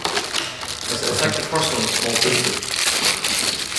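Clear plastic packaging crinkling and rustling as a wrapped clipper accessory is handled and pulled from its box, with a few sharp clicks and taps in the first second.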